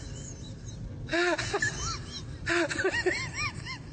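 A toddler making short wordless vocal sounds that rise and fall in pitch: one about one and a half seconds in, then a quick string of them around three seconds in.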